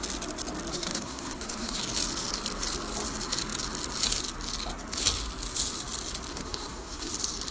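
Irregular crackling and rustling over a low steady hum, with scattered small clicks.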